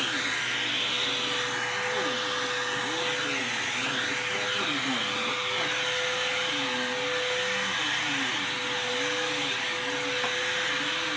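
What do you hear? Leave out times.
Bissell CleanView II bagless upright vacuum cleaner running steadily, with a wavering lower tone as it is pushed over rug and tile floor.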